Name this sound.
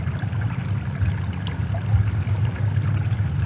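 motorbike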